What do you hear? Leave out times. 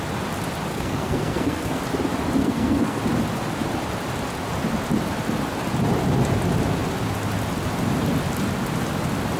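Steady rain falling, with low rolls of thunder.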